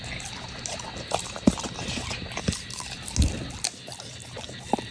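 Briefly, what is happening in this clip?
A pit bull licking and lapping ice cream off a wooden stick: irregular smacks and licks of the tongue and lips, some louder than others.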